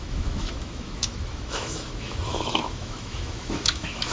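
Close-up eating sounds: chewing and slurping with a few light clicks of a spoon, over a steady low rumble of wind on the microphone.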